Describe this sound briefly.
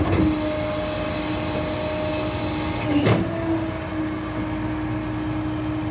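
Diesel engine of a Peterbilt garbage truck with a Leach rear-loader body running steadily.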